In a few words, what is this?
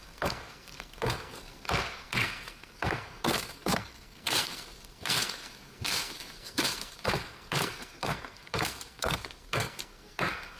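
wood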